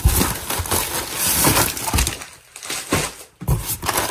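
Tissue paper, plastic bags and cardboard rustling and crinkling as a hand rummages in an open cardboard box, with irregular scrapes and light knocks.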